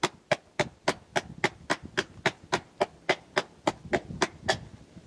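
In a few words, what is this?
felling wedge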